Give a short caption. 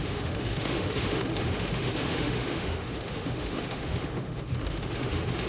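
Torrential rain and hail beating steadily on the roof and windshield of a car, heard from inside the cabin.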